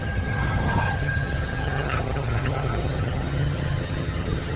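Inside the cabin of a Lexus GX V8 SUV being driven: a steady low rumble of engine and road noise, swelling slightly about midway.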